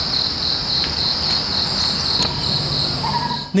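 Insects in the orchard trees making a steady, high-pitched chirring that pulses about four times a second, over low background noise.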